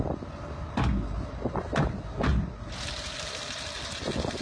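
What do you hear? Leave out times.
Strong wind buffeting the microphone, a heavy low rumble.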